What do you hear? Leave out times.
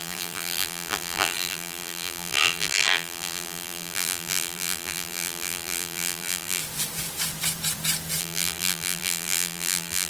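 A plastic spatula scraping crumbled pressed eyeshadow out of its compact and tapping against the compact and a glass container: scattered sharp clicks and taps, a few of them loud, with quiet stretches between.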